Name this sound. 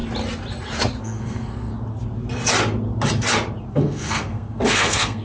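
filler spreader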